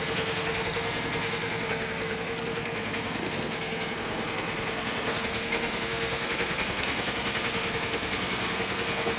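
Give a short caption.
A fishing boat's engine running steadily: an unchanging drone with a constant hum.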